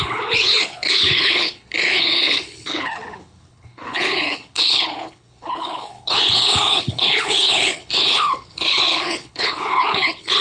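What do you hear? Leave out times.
Miniature pinscher puppy growling angrily in a rapid string of short, high-pitched growls and yaps, with a few brief pauses.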